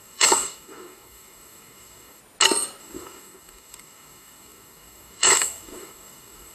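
Three shots from a .177 FX Wildcat Mk III Compact PCP air rifle, each a sharp metallic crack with a short ring, two to three seconds apart, and a faint knock about half a second after each.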